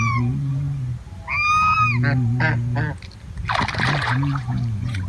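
White domestic geese honking repeatedly on a pond, calls one after another with short gaps. About three and a half seconds in there is a brief noisy burst of wing-flapping and splashing in the water.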